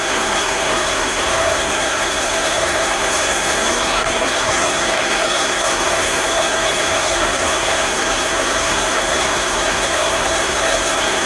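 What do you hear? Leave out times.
Metal lathe running steadily while turning down a large bolt, its motor and gearing giving a constant whine with a few steady tones.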